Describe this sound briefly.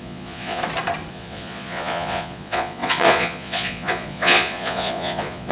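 Irregular clicks, taps and clatter of a screwdriver against the plastic chassis and parts of an HP Deskjet F2410 all-in-one printer being taken apart.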